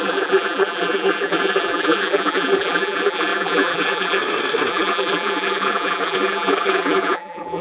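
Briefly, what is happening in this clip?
Arc welder laying a continuous weld on steel.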